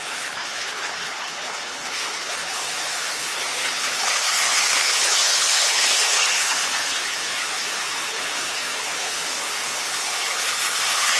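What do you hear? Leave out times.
A model Class 66 diesel locomotive hauling a rake of model coal wagons round a circular layout of loosely laid track.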